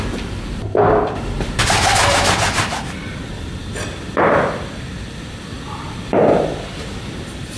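Hands handling and rubbing a bare steel knife blade on a wooden workbench: a stretch of scratchy rubbing, and three sharp knocks as the blade is set down and moved.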